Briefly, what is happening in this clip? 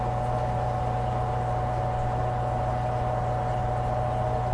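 Water running steadily from an open tap, drawing down a jet pump's pressure tank while the pump is switched off, over a steady low hum and a thin high tone.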